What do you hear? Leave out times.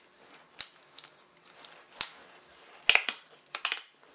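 Black latex gloves being pulled on and worked over the hands: rubbery rustling and stretching.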